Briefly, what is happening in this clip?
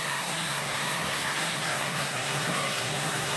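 Hasatsan H2050 vacuum hazelnut harvester running steadily while it harvests through three suction hoses: a constant machine hum under a rushing of air.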